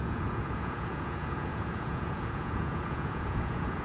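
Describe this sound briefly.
Steady hiss of a severe thunderstorm's rain and wind.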